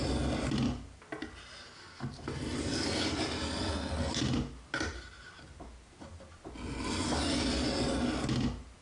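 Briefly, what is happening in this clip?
Kitchen knife blade being drawn against the abrasive of a guided knife sharpener.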